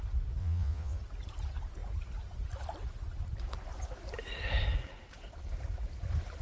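Wind rumbling on the microphone over small lake waves lapping on a sandy shore. A short higher-pitched sound stands out about four and a half seconds in, and the rumble dips just after it.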